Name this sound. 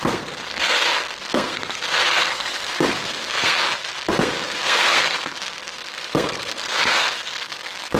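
firework cake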